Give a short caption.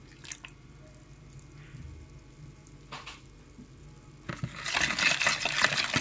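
Silicone whisk beating a thin, milky egg-and-sugar batter in a bowl.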